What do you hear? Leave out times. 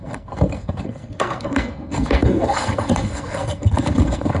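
Cardboard box being opened by hand.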